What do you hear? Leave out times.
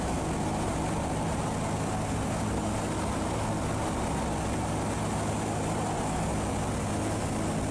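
The four Wright R-1820 Cyclone radial engines and propellers of a B-17 Flying Fortress in cruising flight, heard from inside the bomber's glazed nose. A steady deep drone under a constant rushing hiss.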